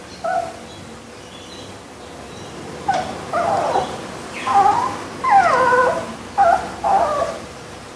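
Puppy whining and whimpering in short, high cries that bend up and down in pitch: one brief cry about half a second in, then a run of about half a dozen from about three to seven and a half seconds in.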